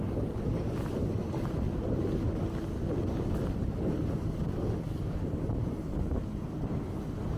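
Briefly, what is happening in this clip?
Steady wind buffeting the microphone and water rushing while riding a towed banana boat at speed, with a boat motor droning underneath.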